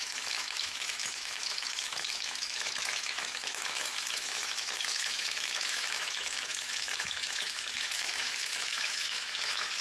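German sausages sizzling in oil in a nonstick frying pan over moderate heat: a steady hiss with fine crackling.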